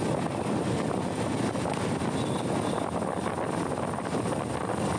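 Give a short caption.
Bajaj Pulsar 220 motorcycle's single-cylinder engine running steadily at cruising speed, blended with a steady rush of wind and road noise.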